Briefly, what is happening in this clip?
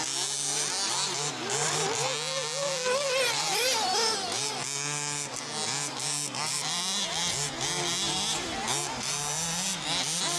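Several 1/8-scale off-road RC buggies racing, their motors revving up and down in overlapping rising and falling whines as they accelerate and brake through the corners.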